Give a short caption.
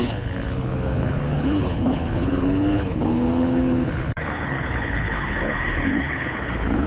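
Two-stroke dirt bike engine of a 2015 Beta 250RR revving hard and shifting through the gears, its pitch climbing and dropping again and again as it accelerates along a dirt trail.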